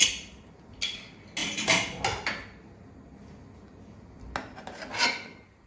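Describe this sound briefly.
Aluminium pressure cooker lid being worked loose and lifted off, a quick run of metal clicks and clanks. After a short pause, a steel spoon knocks in the pot a couple of times as the boiled tapioca is stirred.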